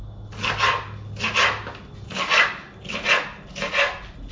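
Knife slicing a bell pepper into strips on a cutting board: about six even strokes, roughly one every three-quarters of a second.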